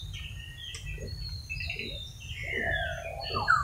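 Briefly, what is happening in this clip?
Several wild birds chirping and calling together: many short, quickly falling chirps.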